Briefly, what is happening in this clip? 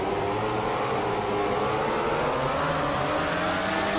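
Yamaha YZR-M1 MotoGP racing motorcycle's inline-four engine at race speed. The revs climb slowly and steadily for most of the time.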